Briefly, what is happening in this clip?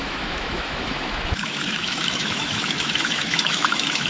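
Small woodland creek trickling steadily over mossy rocks and leaf litter.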